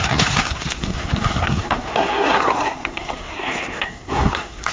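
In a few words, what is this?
pouring rice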